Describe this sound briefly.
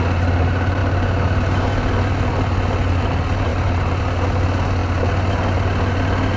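KTM 790 Adventure parallel-twin motorcycle engine running steadily, with no revving or change in pitch.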